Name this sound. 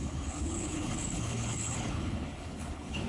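truck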